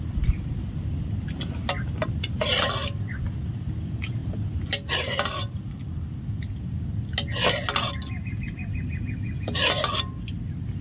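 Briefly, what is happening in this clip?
Utensils and dishes clinking now and then as people eat a meal, with short mouth or voice sounds after the clinks, over a steady low background rumble.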